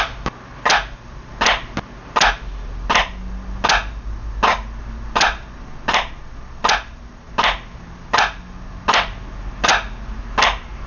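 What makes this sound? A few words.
practice pad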